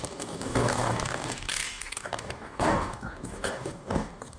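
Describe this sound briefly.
Large cardboard box being opened: the tape is worked loose and the top flaps pulled apart, giving a series of cardboard scrapes, rustles and knocks.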